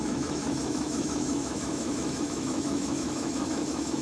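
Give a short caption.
Steady hum of plastic-moulding workshop machinery running, with a couple of sharp metallic clicks from the steel hand mould being handled.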